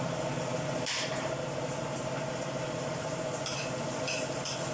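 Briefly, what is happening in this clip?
Metal ladle clinking and scraping in a small frying pan as nuts are stirred and tossed, with scattered sharp knocks.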